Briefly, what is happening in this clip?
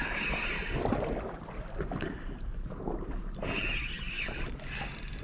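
Spinning reel being cranked in three short bouts, its gears whirring with small clicks, as a hooked fish is wound in on light line.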